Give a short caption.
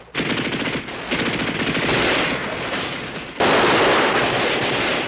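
Repeated long bursts of machine-gun fire, rapid shots running together with short lulls between bursts.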